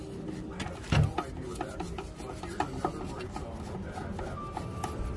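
Screws being unscrewed by hand from the back of a plasma cutter's case: a run of small clicks and scrapes of metal against metal, with one sharp knock about a second in.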